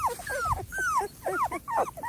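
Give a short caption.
A litter of young Labrador puppies whimpering and squeaking, many short falling cries overlapping almost without a break, puppies unsure of being outdoors for nearly the first time.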